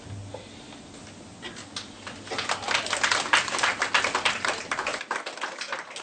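Small audience clapping. It starts about one and a half seconds in, grows, then dies away near the end.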